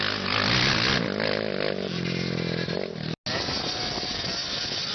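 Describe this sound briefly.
Engines of ATVs (quads) and dirt bikes revving up and down as they ride and jump on a dirt track, several machines heard at once.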